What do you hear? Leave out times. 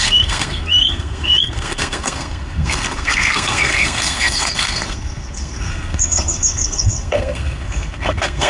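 Small birds calling.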